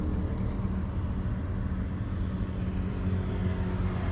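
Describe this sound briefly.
A motor engine running steadily with a low, even rumble.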